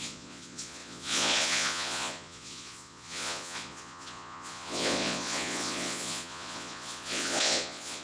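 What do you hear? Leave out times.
Paper masking tape being pulled off its roll in several short, irregular pulls and wound around a cloth-covered bundle of rags, with the fabric rubbing under the hands.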